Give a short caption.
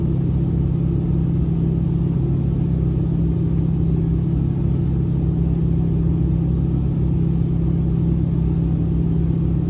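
Inboard engine of a Nautique ski boat running at steady towing speed, a loud even drone with the rush of the wake and spray over it.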